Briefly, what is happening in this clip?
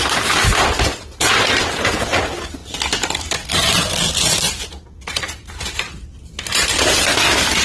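Brown paper backing being peeled off a self-adhesive wall decal, crinkling and rustling in repeated bursts with a couple of short pauses.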